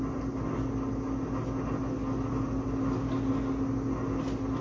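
Steady low mechanical hum of a running appliance, with a few faint light clicks.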